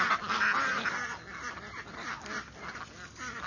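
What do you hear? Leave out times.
Insects trilling in a steady, high, even tone.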